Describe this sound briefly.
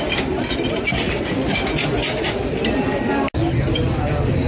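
Indistinct chatter of a crowd of men talking in the background.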